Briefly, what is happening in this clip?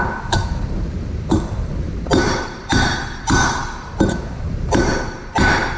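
Hammer blows on an old bearing laid on top of a new one, driving the new bearing into a 1995 Honda Foreman 400's front differential case.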